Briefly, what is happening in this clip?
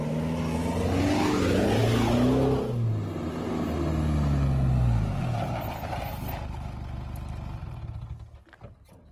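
Isuzu D-Max V-Cross pickup with a stage 2 remapped turbo-diesel engine driving past.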